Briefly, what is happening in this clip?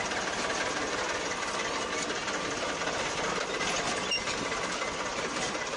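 Farm tractor's diesel engine running steadily as the tractor is driven, with a fast, even diesel clatter.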